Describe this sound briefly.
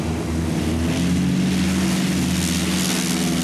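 Piston engines of a formation of light propeller aircraft running at high power, growing louder.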